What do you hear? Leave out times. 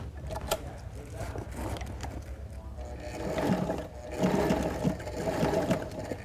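Sailrite Ultrafeed LSZ-1 walking-foot sewing machine stitching a zigzag seam through Velcro and Dacron sailcloth.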